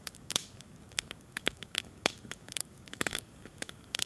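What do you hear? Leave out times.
Wood campfire crackling.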